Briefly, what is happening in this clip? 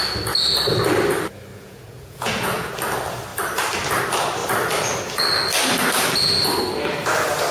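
Table tennis being played: the celluloid ball clicking off the rubber paddles and bouncing on the table in quick irregular exchanges.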